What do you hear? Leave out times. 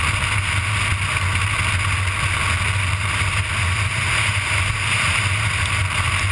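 Steady roar of a street luge's urethane wheels rolling over asphalt at racing speed, mixed with wind rushing past.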